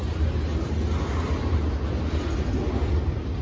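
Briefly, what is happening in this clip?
Double-stack intermodal freight train rolling past, its loaded container well cars making a steady low rumble of wheels on rail.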